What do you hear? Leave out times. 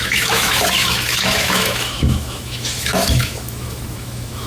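Water running and splashing irregularly into a bathroom sink.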